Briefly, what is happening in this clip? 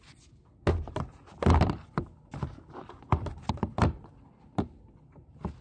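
Irregular handling knocks and thunks: the hand-held camera being moved about and bumped against a hard plastic Beyblade stadium.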